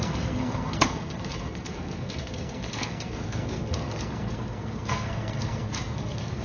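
Wire shopping cart being pushed across a concrete store floor, its basket and wheels rattling. There is one sharp clack about half a second in and softer clicks every two seconds or so, over a steady low hum.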